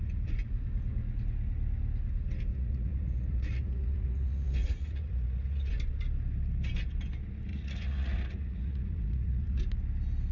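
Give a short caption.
Deutz DX 4.70 tractor's air-cooled four-cylinder diesel running steadily under load, heard from inside the cab as it pulls a PTO-driven Mengele manure spreader while spreading.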